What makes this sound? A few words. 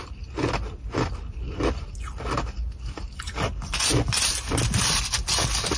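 ice chewing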